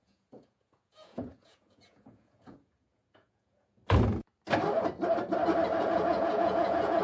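Cold start of a Star 200 truck's six-cylinder diesel, its engine warmed by a fire lit beneath it: small knocks and shuffling as the driver gets into the cab, a short loud thud about three and a half seconds in, then the engine catches, stumbles for a moment and settles into steady running.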